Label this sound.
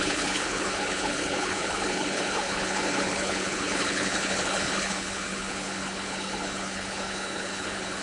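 belt sander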